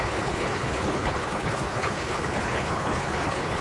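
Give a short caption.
Steady rain falling, an even hiss of drops that holds constant with no break.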